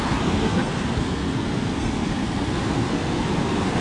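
Steady rush of surf breaking on a sandy beach, with wind buffeting the microphone.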